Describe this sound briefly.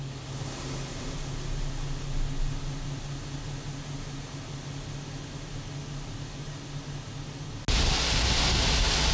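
Truck's diesel engine idling low.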